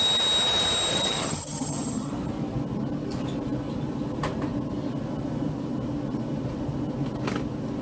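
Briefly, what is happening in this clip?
Kern laser cutter engraving checkering into a hard maple grip.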